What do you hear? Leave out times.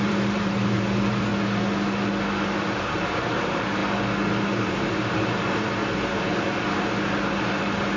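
Beko WKB 61022 front-loading washing machine early in its spin stage, the drum turning wet, foamy laundry with a steady mechanical hum.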